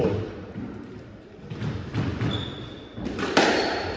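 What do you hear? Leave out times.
Squash rally.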